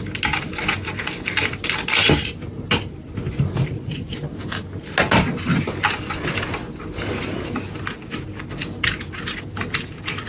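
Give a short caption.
Plastic shell parts of a disassembled SteelSeries Sensei 310 gaming mouse being handled and separated by gloved hands: irregular light plastic clicks and rustling.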